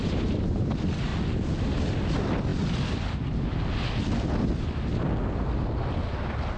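Wind buffeting the action camera's microphone while skiing downhill at speed, a loud low rumble, with the skis hissing over packed groomed snow in repeated swishes about once a second as the skier turns. It eases a little near the end as the skier slows.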